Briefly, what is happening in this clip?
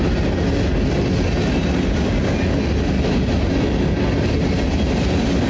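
Covered hopper cars of a freight train rolling past, with steel wheels on rail making a steady, loud rumble.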